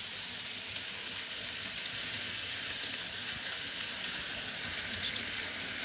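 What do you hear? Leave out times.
Model train running on the track: a faint, steady hiss of the locomotive's wheels and small electric motor as it hauls a line of wagons.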